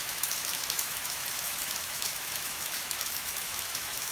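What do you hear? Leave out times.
Heavy rain falling steadily on a wooden deck and leafy shrubs, with water pouring off the edge of a thatched roof; a dense, even hiss with fine drop patter and no let-up.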